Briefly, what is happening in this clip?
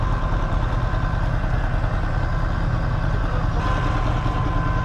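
Motorcycles running at expressway speed, heard as a loud steady rumble of engine and wind noise on the camera's microphone, with a steady high whine over it.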